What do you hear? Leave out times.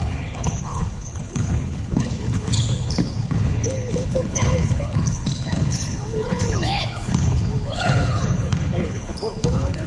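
Basketball game sounds in an echoing gym: a ball bouncing on the hardwood floor, short high sneaker squeaks, and voices of players and spectators calling out.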